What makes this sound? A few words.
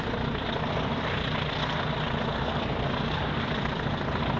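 diesel locomotive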